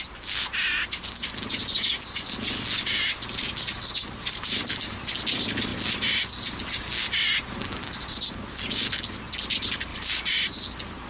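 Hummingbirds chattering: quick, high-pitched chirps and buzzy twitters, one after another.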